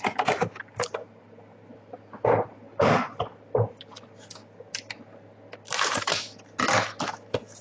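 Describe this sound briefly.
Trading card pack wrappers being torn open and crinkled while cards are handled.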